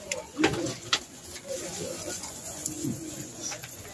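A dove cooing, with a few sharp clicks and faint murmured voices.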